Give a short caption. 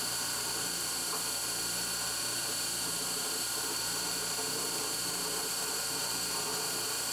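CNC milling machine's spindle driving a 3-flute cobalt end mill through a metal block: a steady high cutting whine with several held tones over the hiss of an air blast clearing chips.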